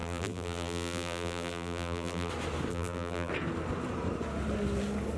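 Steady wind rumbling on the microphone outdoors, with faint voices near the end.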